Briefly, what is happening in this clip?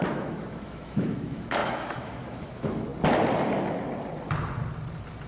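A run of about a dozen sharp knocks and thuds at irregular intervals, each ringing out in a large echoing room, as from indoor baseball practice.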